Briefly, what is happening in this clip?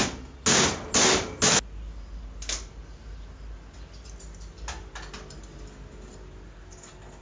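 Hammer blows.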